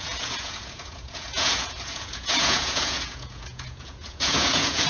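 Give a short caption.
Fabric crinkle cat tunnel rustling and crinkling in irregular bursts as a cat scrambles and thrashes around inside it.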